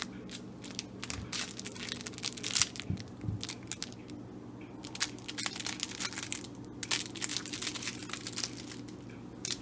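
Mini wirehaired dachshund puppy chewing and tugging at plush toys, making repeated bursts of crinkling and rustling, over a steady low hum.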